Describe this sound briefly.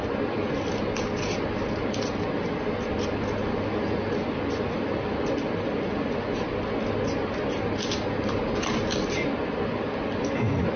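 Scissors snipping through paper.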